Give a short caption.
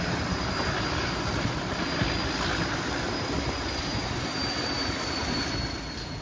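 Heritage diesel locomotives hauling a train, their engines rumbling steadily as heard from an open side window.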